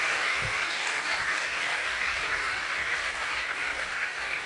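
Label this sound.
applause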